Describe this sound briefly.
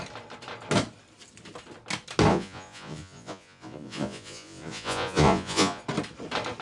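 Screwdriver blades prying at the seams of a small steel BillConch gun safe: irregular metal clicks, knocks and grating scrapes, coming in clusters as the blades are forced into the lid gap.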